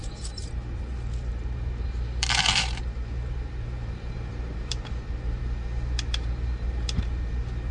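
A handful of small brass scrap pieces jingling in cupped hands, then tipped onto a metal-topped kitchen scale with a short clatter about two and a half seconds in. A few sharp single ticks follow, over a steady low hum.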